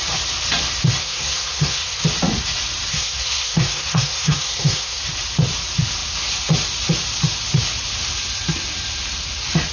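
Ground meat sizzling in a frying pan while a utensil stirs and chops it up, scraping and knocking against the pan in irregular strokes about twice a second, over a steady frying hiss. The knocks pause for a moment near the end.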